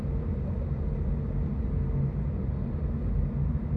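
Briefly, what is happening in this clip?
Road and engine noise inside a car cruising on a freeway: a steady low rumble.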